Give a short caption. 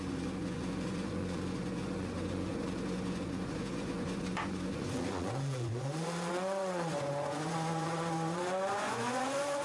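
Renault Clio Williams' 2.0-litre 16-valve four-cylinder engine idling, heard from inside the stripped cabin.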